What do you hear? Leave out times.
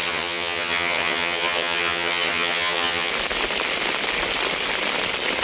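Steady rain falling: an even, unbroken sound of many raindrops at a constant level.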